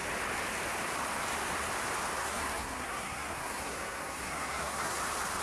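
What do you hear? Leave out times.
Steady rain falling, an even hiss that swells and eases gently.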